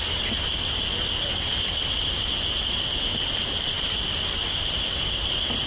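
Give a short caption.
Steady, high-pitched chorus of insects in the forest, holding one unbroken pitch with a fainter higher tone above it, with a few faint clicks scattered through.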